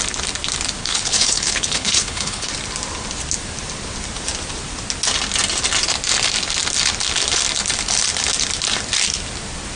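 Plastic packaging bag crinkling as it is handled, in two spells of rustling crackles, the second a little louder, near the end.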